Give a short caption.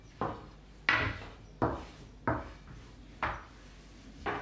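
Long thin wooden rolling pin rolling out a sheet of dough on a glass tabletop.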